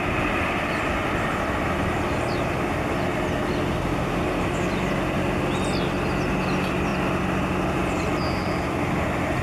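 Jet engines of a Boeing 737-700 (CFM56-7B turbofans) running steadily at low power, a continuous whine and rush with a low hum underneath.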